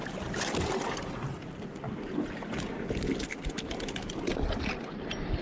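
A plastic cooler box full of ice being handled: scattered clicks and knocks over a steady background hiss, with a louder clatter near the end.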